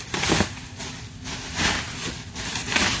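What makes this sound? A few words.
bubble wrap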